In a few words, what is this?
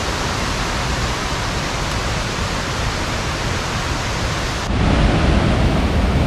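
waterfall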